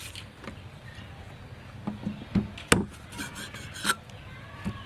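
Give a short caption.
Knife cutting and scraping through a stingray's tough skin and flesh on a wooden chopping block.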